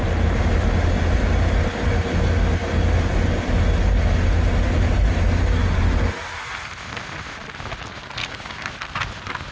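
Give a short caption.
Vehicle engines and road noise while driving at speed alongside a bus: a loud, steady low drone whose hum creeps slowly higher in pitch.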